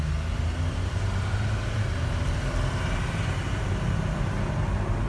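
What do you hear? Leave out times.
Car engine idling while stopped, heard from inside the cabin.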